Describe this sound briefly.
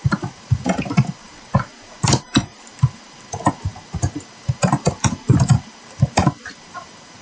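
Typing on a computer keyboard.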